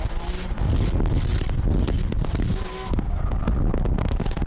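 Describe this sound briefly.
BMW M3 drift car's engine revving hard while the car drifts, with tyres squealing, heard from inside the cabin.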